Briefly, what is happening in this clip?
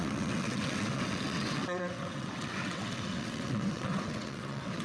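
Diesel engines of Peterbilt semi trucks running as the trucks move slowly.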